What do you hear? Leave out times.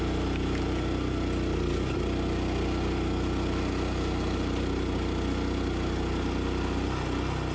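Engine of a NorthStar 37-ton log splitter running steadily. Its note shifts several times while the hydraulic ram is worked through firewood rounds.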